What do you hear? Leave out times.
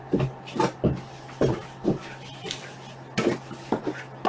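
Irregular knocks, taps and clatter of objects being handled and set down, over a faint steady low hum.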